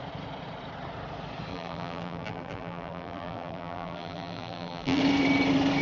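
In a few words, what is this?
truck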